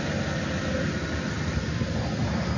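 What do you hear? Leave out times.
A combine harvester and a tractor-drawn grain cart working side by side in a corn field: a loud, steady mix of diesel engine and machinery noise, heard close.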